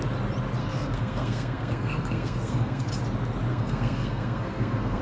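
Steady low outdoor rumble on a phone microphone, with a few faint short squeaks from a sulphur-crested cockatoo and scattered small clicks.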